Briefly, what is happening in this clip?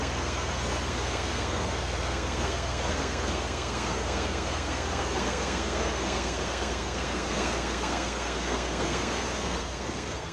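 Canal lock filling: water gushing in through the upper gate and churning loudly in the narrow brick chamber in front of a narrowboat's bow.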